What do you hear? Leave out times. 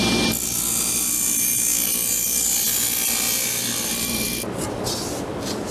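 Table saw running and cutting a thin plywood panel, with a steady high whine.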